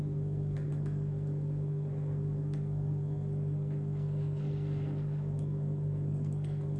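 A steady low hum, with a few faint light clicks from a silicone pastry brush dipping into a small ceramic bowl of beaten egg yolk and dabbing it onto soft bread dough.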